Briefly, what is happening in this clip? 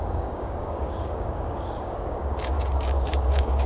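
Open wood fire crackling and hissing under food cooking over it, first steaks on a grill grate.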